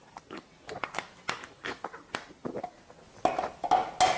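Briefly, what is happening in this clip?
Close-miked eating sounds: chewing and small clicks, with chopsticks tapping a metal pot.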